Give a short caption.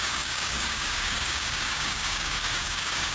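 Fire sprinkler head discharging water during a flow test: a steady, rain-like hiss of spray.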